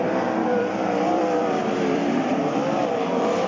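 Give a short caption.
Several winged sprint cars' V8 engines running at low revs, the pitch wavering up and down as the throttles are blipped.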